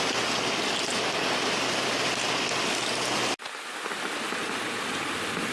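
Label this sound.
ambient noise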